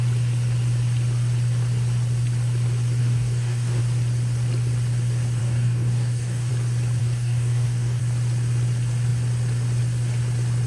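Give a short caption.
Newly replaced wash motor and circulation pump of a KitchenAid KDTE104ESS2 dishwasher running steadily with a low hum, water rushing and spraying inside the tub. The pump is circulating water again, the sign that the repair has worked.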